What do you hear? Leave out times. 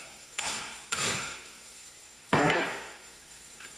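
Wrenches and metal parts clicking, clinking and scraping while the tie-rod end, ball joint and strut bolts come off a front steering knuckle.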